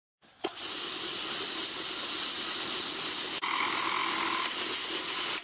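Milling machine's end mill cutting a pocket in a metal block held in a vice: a steady machining noise that starts about half a second in, after a short break of near silence. A brief higher ring joins about three and a half seconds in, and the cutting drops away near the end.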